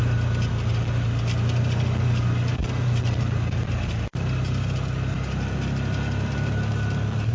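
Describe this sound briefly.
A vehicle's engine running steadily with a low hum while riding slowly along, heard from inside the vehicle.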